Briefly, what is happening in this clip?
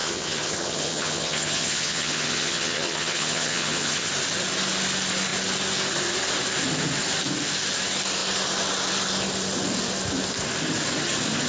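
Heavy rain falling steadily on a waterlogged paved yard: a dense, even hiss, with a faint steady hum underneath.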